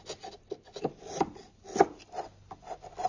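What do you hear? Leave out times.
Steel wood chisel cutting a notch into a block of wood.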